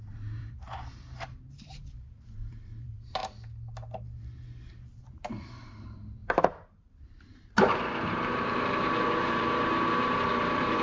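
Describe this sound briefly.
Milling machine spindle running steadily with a whine.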